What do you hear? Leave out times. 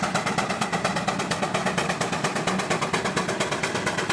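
Steam traction engine working under load pulling a plow, its exhaust chuffing fast and evenly up the stack.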